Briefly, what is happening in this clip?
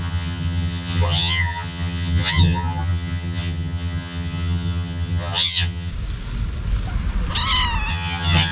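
Young kittens, about six to eight weeks old, meowing.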